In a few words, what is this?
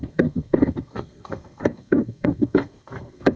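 bolt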